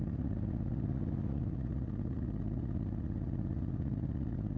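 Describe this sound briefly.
Triumph Scrambler 1200 XC's parallel-twin engine and exhaust running under way, heard from the rider's seat.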